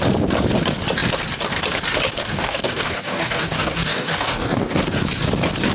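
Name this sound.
horse hooves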